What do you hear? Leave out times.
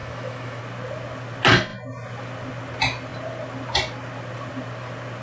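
Panini Prizm trading cards and their pack being handled as the pack is opened and the cards are gone through: about six short, sharp clicks and taps at irregular intervals.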